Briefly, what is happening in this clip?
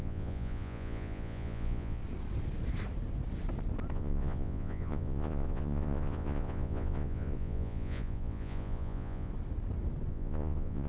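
Storm surf on the Sea of Azov: waves breaking and foam washing through the shallows, with wind buffeting the microphone throughout.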